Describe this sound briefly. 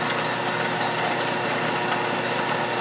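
A 12-inch Atlas/Craftsman lathe runs under power on the final pass of an internal threading cut: a steady machine sound of motor and gear train.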